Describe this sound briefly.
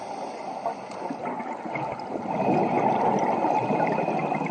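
Scuba diver breathing through a regulator, heard underwater.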